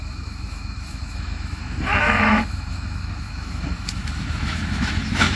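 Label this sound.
cow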